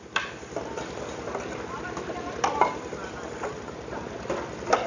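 Crackling, hissing outdoor background noise with scattered short clicks and knocks, and faint distant voices.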